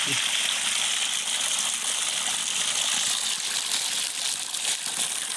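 Spring water pouring in a thin stream from a bamboo pipe and splashing onto rocks and gravel below, a steady hiss.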